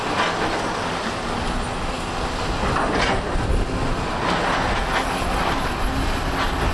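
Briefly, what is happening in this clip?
LiuGong 942F hydraulic crawler excavator working: its diesel engine runs under load, rising and falling as the boom and bucket move, while the bucket scrapes and digs through broken rock, with occasional sharp knocks of rock.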